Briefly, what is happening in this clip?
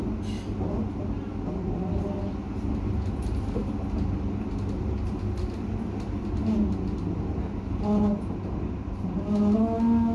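Croydon tram running along the line, heard from inside the passenger car: a steady rumble of wheels on rail.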